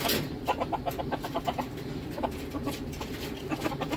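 Broody hen sitting on her eggs, clucking softly in quick runs of short, low clucks.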